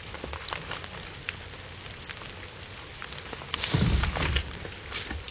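Rain pattering, a steady hiss dotted with sharp ticks of single drops. About three and a half seconds in, a louder rustle of footsteps through wet dead leaves close by lasts under a second.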